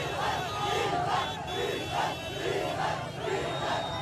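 A large crowd of supporters shouting slogans together in a steady, repeating rhythm.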